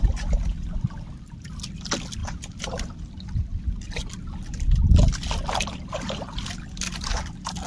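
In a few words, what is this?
water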